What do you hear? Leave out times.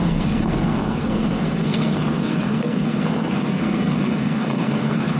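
Steady high-pitched drone of insects.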